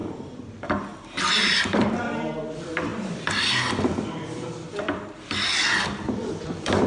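A hand plane taking shavings off a wooden board: about four strokes, each a short hiss of the blade cutting, roughly one every two seconds, with a light knock as the plane meets the wood.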